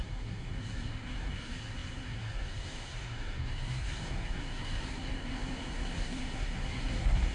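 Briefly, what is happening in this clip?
Small boat's outboard motor running underway.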